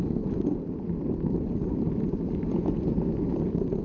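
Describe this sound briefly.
Wind rushing over the microphone of a camera on a moving mountain bike, with rumble from the ride.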